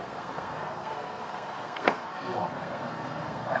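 Steady background noise with one sharp click about halfway through, followed by faint low voices.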